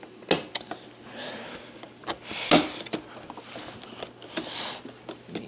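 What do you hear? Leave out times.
Hard plastic parts of a Bosch Formula canister vacuum's housing being fitted and pressed together by hand: a series of sharp clicks and knocks.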